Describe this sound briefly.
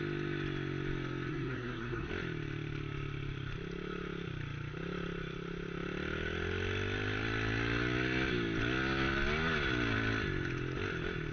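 Small dirt bike engine running under the rider, its revs climbing and falling as the throttle opens and closes.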